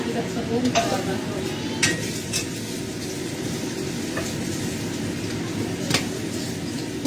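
Food stir-frying in a pan over a gas burner: a steady sizzle while a metal utensil stirs it. About five sharp clanks of the utensil against the pan are scattered through.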